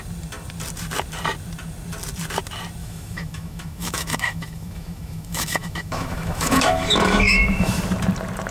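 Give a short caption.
A few scattered knocks and handling sounds on a wooden cutting board.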